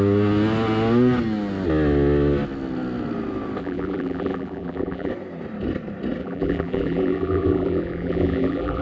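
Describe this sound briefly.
Kawasaki KMX 125 two-stroke engine, running on a Yamaha RS 100 CDI fitted in place of the stock unit, revving up and down as the bike is ridden along a trail.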